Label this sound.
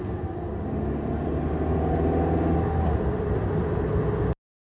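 car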